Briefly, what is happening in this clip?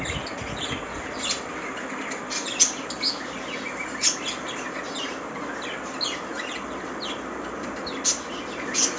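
Many short, high chirps from a mixed aviary of budgerigars and finches, scattered throughout.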